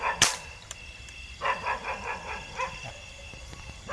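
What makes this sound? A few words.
air gun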